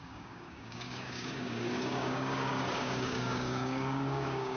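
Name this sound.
rally car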